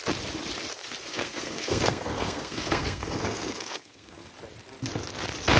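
Plastic wrap and packing tape being peeled and crinkled off a cardboard box by hand, with a short pause about three and a half seconds in.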